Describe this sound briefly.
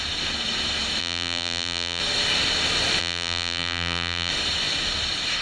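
Dirt bike engine running while riding a dirt trail, its revs rising and falling in short runs as the rider accelerates and shifts, with steady wind noise on the helmet-mounted camera.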